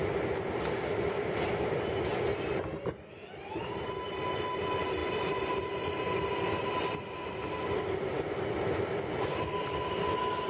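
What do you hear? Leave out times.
Inside a Kawasaki R142A subway car running at speed: a steady rumble of wheels on track with a droning hum.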